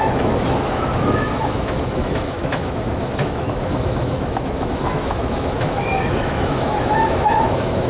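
Peter Witt streetcar running along the track, a steady rumble of wheels on rail with occasional clicks over rail joints. Short high wheel squeals come in near the start and again about six to seven seconds in.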